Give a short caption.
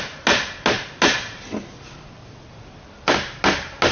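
Hollow bamboo ladder poles being struck repeatedly as rungs are knocked into place.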